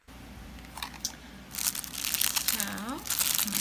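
Thin clear plastic bag crinkling and crackling steadily as it is handled, with many small crackles.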